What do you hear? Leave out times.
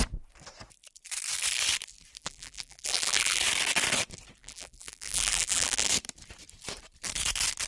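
Velcro hook-and-loop circles pulled apart over and over close to the microphone.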